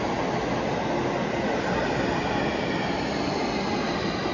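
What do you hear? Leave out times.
Sotetsu 20000 series electric train bursting out of a tunnel into the station with a blast of air.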